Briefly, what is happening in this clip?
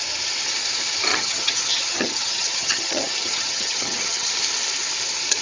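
Onion, tomato and spice masala sizzling and bubbling in a steel pot, a steady hiss.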